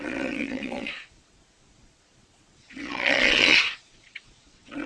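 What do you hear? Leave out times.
Recorded rhinoceros calls.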